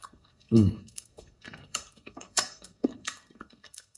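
Wet mouth smacks and sucking as a man licks sauce off his fingers while eating, a quick run of sharp clicks, with a hummed 'mm' just under a second in.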